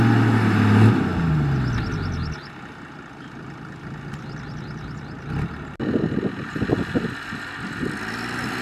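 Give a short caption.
Engine of a homemade farm truck running while hauling a full load of rice sacks.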